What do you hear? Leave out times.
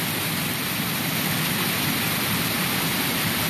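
Small creek waterfall, muddy water pouring over a clay ledge into a foaming pool: a steady rush of falling water.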